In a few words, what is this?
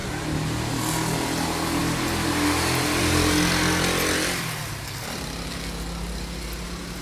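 car engine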